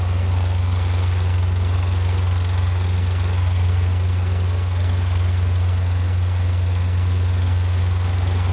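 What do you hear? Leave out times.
Side lifter's engine running steadily at a constant speed, powering the hydraulic lifting arms as they move.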